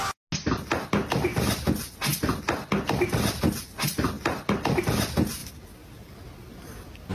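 A cat's loud yowl cut off short, then two cats fighting: a fast run of short, harsh animal sounds, about four a second, for some five seconds before it dies down.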